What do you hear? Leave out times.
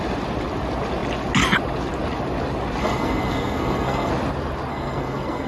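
Steady rush of an open river flowing between ice shelves.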